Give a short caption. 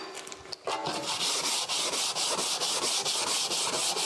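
A body hammer tapping quickly on a dented sheet-steel motorcycle fender, in runs of light strikes with short pauses, the panel ringing under the blows as the dent is worked smooth.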